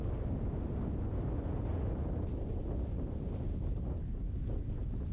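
Strong storm wind buffeting the microphone, loud and steady with heavy low rumble.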